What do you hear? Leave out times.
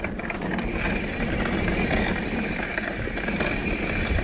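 Mountain bike ridden over rocky singletrack: tyres rolling and crunching over rock and dirt, with the bike's chain and parts rattling and clicking throughout.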